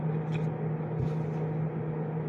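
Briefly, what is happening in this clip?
Steady humming of a running household appliance.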